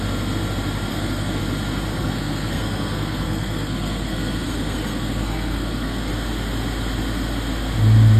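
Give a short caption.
GE90 high-bypass turbofan on a Boeing 777 starting up. The pneumatic starter turns the engine with a steady rush and a faint, slowly rising whine.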